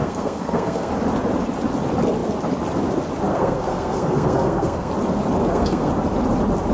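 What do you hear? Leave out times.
Steady rain with rolling thunder rumbling low underneath, and scattered raindrop ticks on top.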